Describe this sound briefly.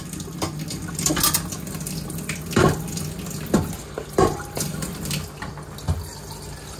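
Kitchen tap running into a stainless steel pot in the sink while raw squirrel meat is rinsed by hand. A few sharp knocks ring out.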